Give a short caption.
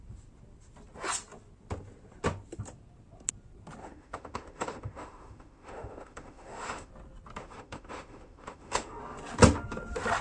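Hard plastic parts of a mini evaporative air cooler being handled and fitted together: irregular clicks, taps and knocks with some rustling as the honeycomb cooling pad is seated and the housing, fan grille and water tank are put together.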